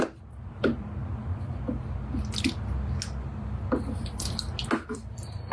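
A wooden spoon knocks and scrapes against a Thermomix's stainless-steel bowl while scooping coconut soup, with wet sloshes and drips of liquid. The spoon gives about ten separate clicks and taps, the sharpest near the start and about four and a half seconds in, over a steady low hum.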